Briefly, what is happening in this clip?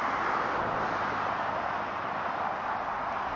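Dual-carriageway traffic passing close by: lorries and cars with steady tyre roar and diesel engine noise that rises and falls gently as vehicles go by.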